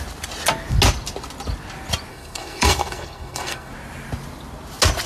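Spade chopping into stony soil: three loud sharp strikes about two seconds apart, with lighter knocks and scrapes between.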